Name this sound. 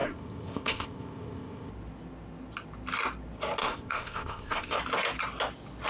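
colored pencil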